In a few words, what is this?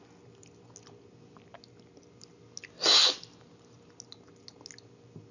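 slurping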